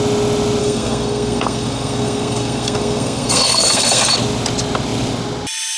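Bandsaw running with a steady hum and a few light knocks. About three and a half seconds in, its blade cuts through a wooden board for under a second. Near the end the sound switches abruptly to the high whir of an oscillating spindle sander.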